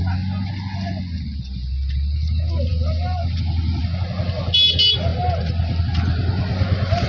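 Motor vehicle engine running with a steady low drone, and two short, high-pitched horn toots about four and a half seconds in.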